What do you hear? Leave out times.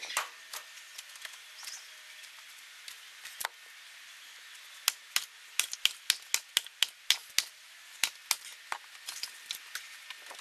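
Split firewood clacking against other pieces as it is stacked onto a woodpile.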